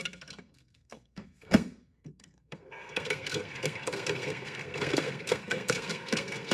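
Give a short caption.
Washmatic toy washing machine's small motor turning its drum, with plastic toy cars tumbling and rattling inside.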